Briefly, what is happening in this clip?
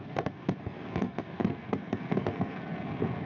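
Fireworks display: aerial shells bursting in a dense, irregular barrage.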